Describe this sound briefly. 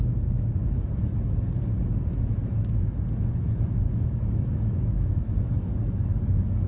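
Steady low road and engine rumble inside a car's cabin while driving at highway speed.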